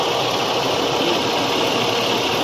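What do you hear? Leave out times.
Lexus RX300's 3.0-litre V6 engine idling steadily, heard up close in the open engine bay, with a faint steady whine over it.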